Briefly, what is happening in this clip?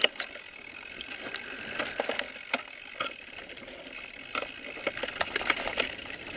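Mountain bike riding down a dirt forest trail: a steady rush of tyre and riding noise, with the bike rattling and many sharp clicks and knocks over bumps.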